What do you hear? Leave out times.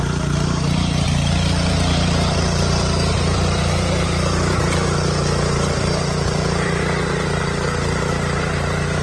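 Trâu Vàng mini tiller's 7 hp four-stroke OHV petrol engine running steadily as the machine tills soil, its note shifting slightly a couple of times.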